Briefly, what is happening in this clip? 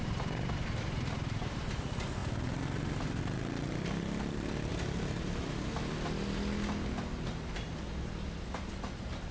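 Diesel locomotive of a passenger train passing close by.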